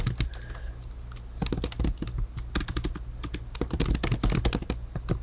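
Computer keyboard typing in quick runs of key clicks, with short pauses about half a second in and again past the middle, over a steady low hum.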